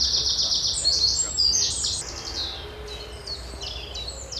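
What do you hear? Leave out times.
Several small songbirds singing over one another in woodland.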